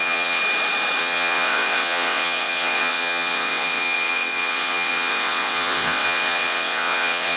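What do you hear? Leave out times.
Corded electric leaf blower running steadily, blowing rinse water off an engine block: a rush of air with a high steady whine over it.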